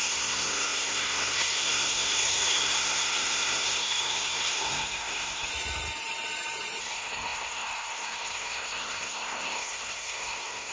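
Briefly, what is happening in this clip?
Electric stand mixer with a rotating bowl running at high speed, its beaters whipping eggs until pale and fluffy.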